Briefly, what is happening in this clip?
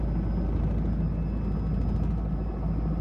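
Rotorcraft in flight: a loud, steady drone of rotors and engine, with a low hum and a thin high whine held evenly.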